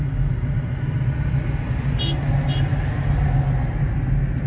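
Steady low rumble of road traffic, with two short high beeps about two seconds in, half a second apart.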